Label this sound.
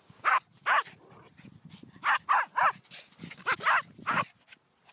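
dog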